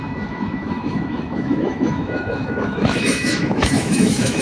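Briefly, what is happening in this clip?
Norfolk Southern freight train's covered hopper cars rolling past close by: a steady rumble of steel wheels on the rails with clickety-clack and a few sharp clicks.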